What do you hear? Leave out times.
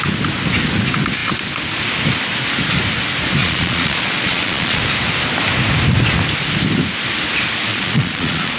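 Outdoor field ambience.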